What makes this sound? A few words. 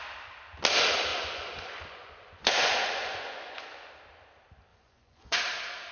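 cracks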